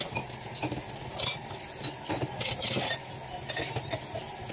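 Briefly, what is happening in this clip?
Hands rolling and pressing soft yeast dough on a stone countertop: irregular taps and soft slaps of palms and fingers against the counter, with faint rubbing between them.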